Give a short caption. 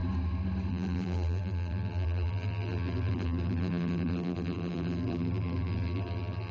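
Sport motorcycle engine running at low revs in first gear, heard close up from a microphone mounted on the bike, with a heavy steady low rumble.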